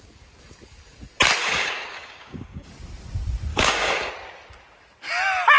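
Two pistol shots about two seconds apart, each trailing off briefly. Near the end, a loud cry from a voice.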